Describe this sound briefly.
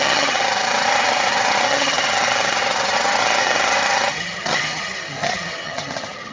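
Yamaha RX drag bike's two-stroke single-cylinder engine revved over and over while the bike is held at staging, its pitch rising and falling.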